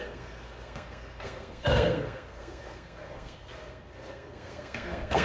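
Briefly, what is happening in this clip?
Boxing-glove punches landing during sparring: about fifteen sharp thuds at irregular spacing, some in quick pairs, with short vocal exhales or grunts from the boxers, echoing in a large room.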